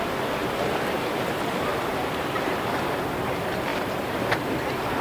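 Steady rush of choppy waves and surf, with one short sharp click about four and a half seconds in.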